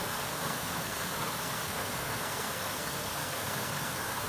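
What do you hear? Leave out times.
Small waterfall spilling over a rock ledge into a shallow pool: a steady, unbroken rush of falling water.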